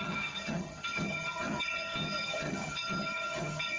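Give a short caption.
Steam locomotive hissing steam.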